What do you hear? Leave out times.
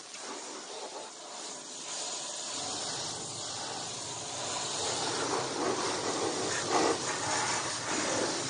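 Pressure washer spray hissing against the backhoe.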